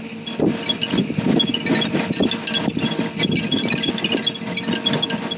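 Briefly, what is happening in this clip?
Bare hands and feet knocking and rubbing on a yoga mat as the body moves between poses.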